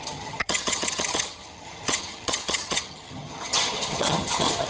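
Airsoft guns firing: sharp snapping shots, a rapid string of about eight shortly after the start, a few single shots in the middle, then another quick string near the end.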